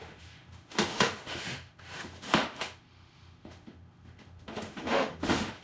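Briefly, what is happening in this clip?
A large cardboard shipping box being slit along its tape with a box cutter and its flaps pulled open: irregular scraping, rustling and sharp knocks of cardboard.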